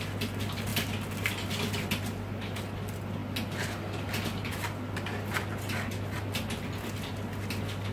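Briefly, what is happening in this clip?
Crepe paper rustling and crinkling in short irregular crackles as hands fluff and shape the petals of a paper flower, over a steady low hum.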